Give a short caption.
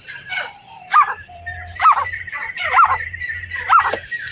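Wild partridge (teetar) calling.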